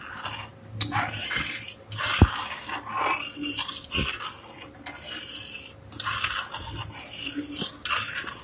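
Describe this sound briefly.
A flat spatula stirring and scraping around a steel pan of sugar syrup: irregular scrapes with a few sharp knocks of the spatula against the pan.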